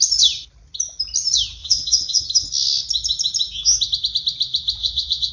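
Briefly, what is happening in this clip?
An emprit (munia) singing three bouts of rapid, high-pitched chirps and trills.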